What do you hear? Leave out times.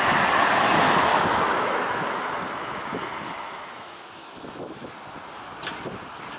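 Road traffic passing.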